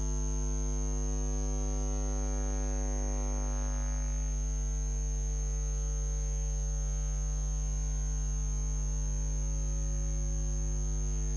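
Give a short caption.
Steady electrical mains hum, buzzy with overtones, with a thin high-pitched whine above it.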